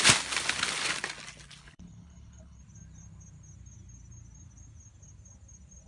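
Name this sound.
footsteps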